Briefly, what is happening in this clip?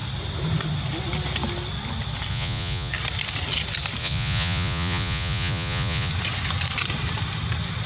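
Steady high-pitched insect drone from the surrounding forest, over a low steady rumble, with a few faint clicks.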